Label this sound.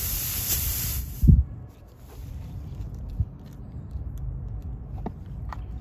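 tyre air leak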